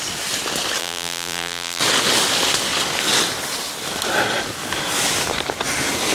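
Footsteps pushing through dry brush, with many sharp twig crackles and rustling.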